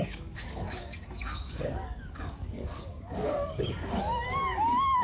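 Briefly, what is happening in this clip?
Rhesus macaque calling.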